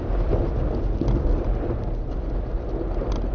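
Ford Ranger pickup moving over a dirt road with its rear wheel locked up, the tyres skidding and scraping over dirt and gravel, over a deep steady rumble.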